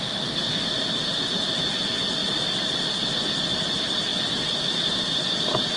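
Insects droning steadily at a high pitch, a continuous background chorus.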